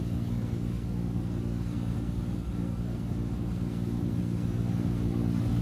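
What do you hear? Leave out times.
Boat engine running steadily at cruising speed: a constant low drone with a hiss of water and wind over it.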